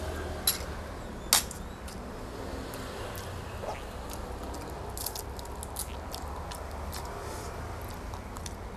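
Grilled shrimp shells being cracked and peeled by hand while eating, with two sharp cracks about a second and a half and a second in, then lighter clicks and crackles of shell, with a steady low hum underneath.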